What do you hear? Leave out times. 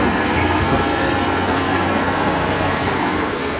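Diesel earthmoving machinery running under load, a dense mechanical clatter and engine drone.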